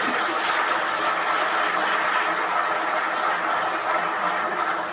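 Steady, even hissing noise with no rhythm or pitch, holding the same level throughout.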